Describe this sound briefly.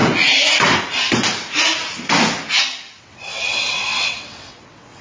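Bare feet stamping on a wooden floor and a karate uniform snapping as a kata is performed.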